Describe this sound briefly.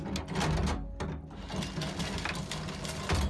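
Electric anchor windlass hauling in the chain, its motor running under repeated metallic clanks and knocks of the links coming aboard.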